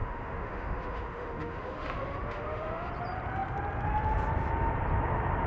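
Airbus A380's four turbofan engines spooling up for takeoff: a whine rises in pitch over a steady low rumble from about one and a half seconds in and levels off, and the engines grow louder near the end.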